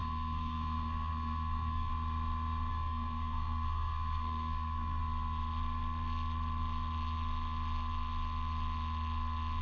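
Electric brushless motor and propeller of an Apprentice S 15e RC airplane running at a steady throttle in flight, heard from the onboard camera: a loud, steady whine with a low hum beneath it.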